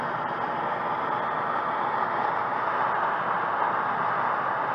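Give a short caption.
Steady rush of air streaming over a glider's canopy in flight, heard from inside the cockpit, with no engine.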